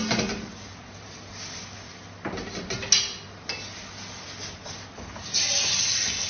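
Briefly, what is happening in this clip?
Dishes being washed at a kitchen sink.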